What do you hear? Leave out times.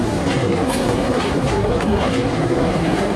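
Norfolk Southern diesel locomotives rolling past at close range: engines running with a steady low hum, and wheels clicking over rail joints.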